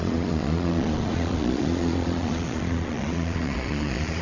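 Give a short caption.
Road traffic at a busy street intersection: a steady low rumble of vehicle engines.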